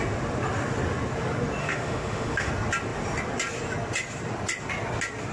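Metal spatula and ladle clinking and scraping against a wok as fried noodles are tossed and scooped out onto a plate: about ten sharp clinks at uneven intervals over a steady hiss.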